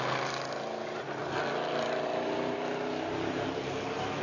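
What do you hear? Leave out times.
NASCAR Euro Series stock cars racing by, their V8 engines running hard with the engine note shifting in pitch as they pass and accelerate away.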